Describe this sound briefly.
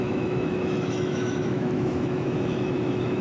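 Inside a Bombardier R142 subway car running at speed through a tunnel: a steady, loud rush of wheels on rail, with a constant low hum and a thin high whine from the running gear.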